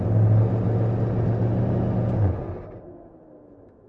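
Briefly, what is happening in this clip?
SIN R1 GT4 race car's V8 heard from inside the cockpit, its revs slowly falling as the car slows.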